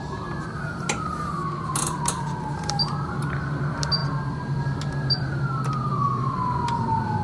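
A wailing siren, its pitch sweeping up quickly and then sliding slowly down, over and over in cycles of about two and a half seconds, over a low steady hum and a few faint clicks.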